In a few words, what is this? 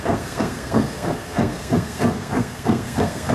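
steam locomotive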